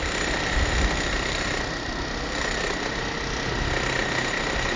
Altstadt-Nord, Köln, Deutschland - Bauarbeiten an der Kölner Oper / Construction work at the Cologne Opera
Zwei Arbeiter stemmen mit Elektromeißeln Klinker von der Fassade, Autos fahren vorbei. / Two workers lift with electric chisels clinker from the facade, cars pass.
Köln, Germany, 22 May 2015